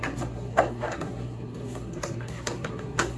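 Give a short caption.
Plastic dog puzzle feeder clicking and clattering irregularly as a small terrier noses and shifts its pieces.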